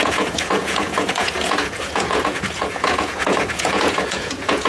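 Irregular light clicks and ticks, several a second, from hand tools working on the last bolts of the automatic gearbox valve body under a Mercedes W140 600 V12.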